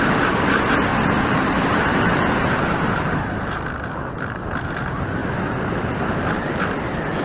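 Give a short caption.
Air rushing past a model aircraft's onboard camera while its motor is throttled back.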